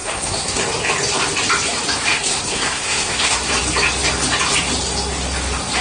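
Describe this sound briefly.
Steady hiss of running water.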